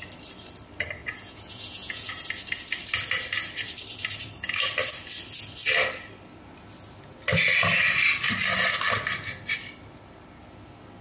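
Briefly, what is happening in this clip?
A brush scrubbing a printed circuit board, a fast scratchy rustle of many quick strokes, with light clicks and clinks of metal tools on the board.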